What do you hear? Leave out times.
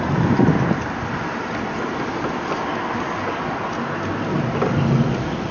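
Light clicks and taps of bolts and hand tools against a GY6 scooter engine's valve cover as it is bolted back on by hand. A few sharp clicks.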